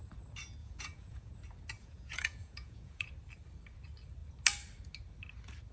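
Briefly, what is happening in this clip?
Small clicks and rustles of a spoon and a food pouch being handled.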